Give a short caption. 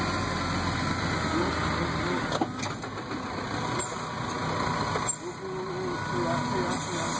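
John Deere tractor's diesel engine running steadily under load, heard from inside the cab while it tows a stuck lorry on a chain through snow.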